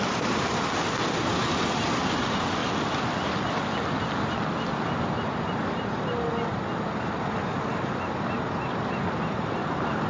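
Steady wind noise with a low, even rumble underneath. From about three seconds in, a faint high chirp repeats about three times a second.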